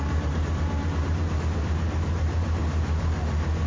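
Passenger river boat's engine running steadily with a deep, fast, even throb, under a steady hiss of wind and water.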